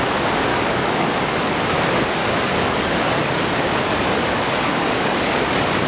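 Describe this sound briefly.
River water pouring over a weir, a steady loud rush of churning white water with no let-up.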